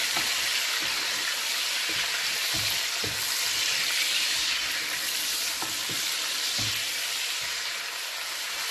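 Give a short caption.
Sliced onions sizzling steadily in hot oil in a pot, stirred with a wooden spatula that knocks softly against the pot now and then. The onions are being fried in the oil as the base for a tomato stew.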